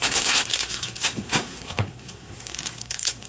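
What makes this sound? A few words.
foil wrapper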